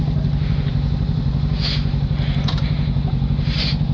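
Yamaha XJ6's inline-four engine idling steadily through an open, de-baffled exhaust. Two short high squeaks come about two seconds apart.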